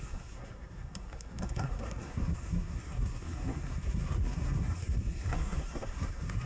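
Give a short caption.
Wind buffeting the microphone over the rumble of mountain-bike tyres on a dirt trail, with frequent sharp clicks and rattles from the bike over bumps.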